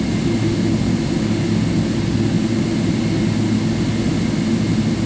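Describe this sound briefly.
Steady cabin noise inside a Boeing 777-300ER on the ground, a low even drone with a faint high whine running through it.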